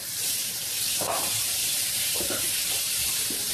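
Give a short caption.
Fish pieces on a baking tray sizzling in a hot oven.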